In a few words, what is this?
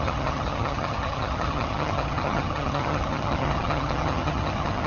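truck engine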